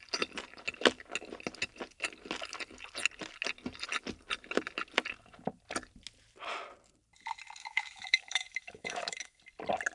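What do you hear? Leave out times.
Close-miked mouth sounds of a person chewing a mouthful of fried chicken, with many quick wet clicks and smacks.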